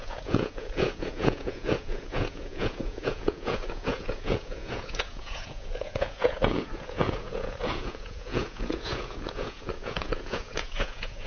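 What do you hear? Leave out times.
Foam ice being bitten and chewed: dense, continuous crunching and crackling as the airy ice breaks up in the mouth.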